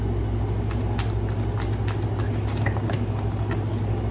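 A tarot deck being shuffled by hand: light, scattered card flicks and taps over a steady low hum.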